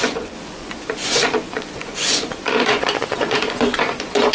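Hands handling LEGO Power Functions plastic cables and connectors: a few soft rubbing swishes, then a run of quick light plastic clicks in the last two seconds.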